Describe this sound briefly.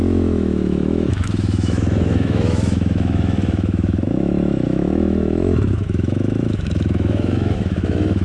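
Enduro motorcycle engine revving up and down again and again as it is ridden off-road.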